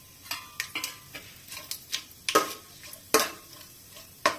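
Metal spoon clinking and scraping against the inside of an aluminium cooking pot while whole spices are stirred in oil: a series of irregular clinks, a few of them ringing briefly.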